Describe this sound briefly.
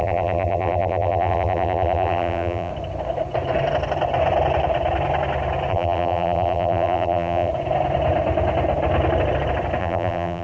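Porter-Cable scroll saw running, its reciprocating blade cutting through a thin wooden board as the piece is fed and turned by hand.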